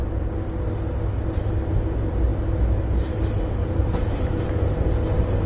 Dobšinského, Bratislava, Slovakia - Trains at Bratislava Main Station
Night express train entering Bratislava Main Station.